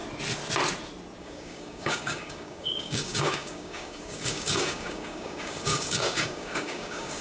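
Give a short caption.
Kitchen knife slicing an onion on a plastic cutting board.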